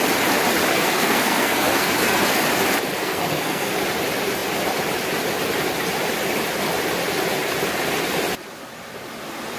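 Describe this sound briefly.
Shallow stream water running over rocks, a steady rushing hiss whose loudness jumps up or down abruptly several times.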